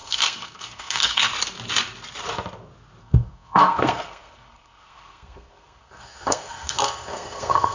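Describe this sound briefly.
Kitchen work.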